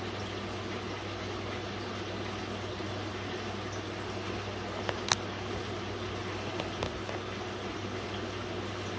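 Small aquarium filter running: a steady low hum with a constant trickle of water. Two light clicks break in, about halfway through and near the end.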